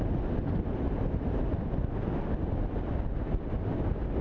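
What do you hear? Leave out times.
Steady wind rush on the microphone of a helmet-mounted camera while riding a Kymco Venox 250 cruiser motorcycle at road speed, its V-twin engine running under the noise.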